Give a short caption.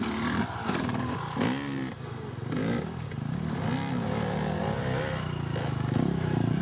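Off-road motorcycles revving hard on a steep dirt climb, the engine pitch rising and falling again and again as the riders work the throttle.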